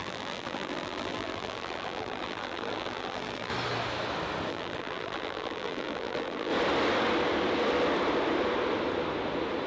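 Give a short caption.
Boeing 787-9 airliner landing.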